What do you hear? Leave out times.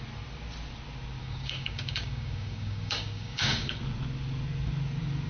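Gas stove burner being lit.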